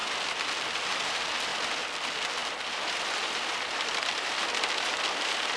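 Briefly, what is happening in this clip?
Heavy rain falling steadily on a car, heard from inside the cabin as a constant even hiss.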